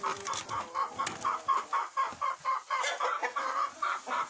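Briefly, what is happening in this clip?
Domestic chickens clucking in a coop.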